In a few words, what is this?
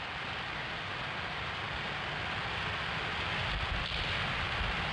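static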